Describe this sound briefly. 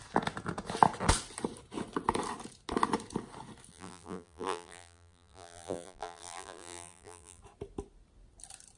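Hard plastic toy containers being gripped and worked in the hands: scattered plastic clicks and rubbing.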